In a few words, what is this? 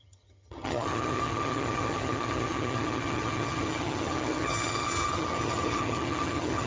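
mitre saw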